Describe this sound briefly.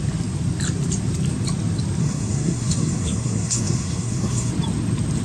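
Long-tailed macaques chewing food, heard as scattered faint crisp clicks and crunches over a steady low outdoor rumble.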